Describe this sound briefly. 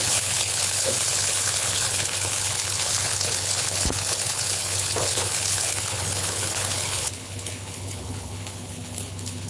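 Cornflour-coated potato tikkis sizzling as they fry in a pan, a dense steady sizzle with a few light clicks of a utensil.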